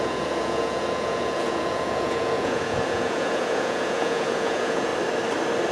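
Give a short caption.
Electric heat gun blowing steadily, used to soften the adhesive behind a fender emblem.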